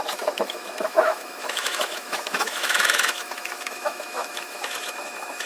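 Electric sewing machine stitching in two short runs, a longer one in the middle and a brief one near the end, with quieter gaps and small clicks as the fabric is eased around a tight curve.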